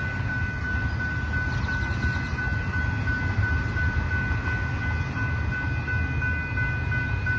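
Railroad grade-crossing warning bell ringing steadily while the gate arms rise, over a steady low rumble.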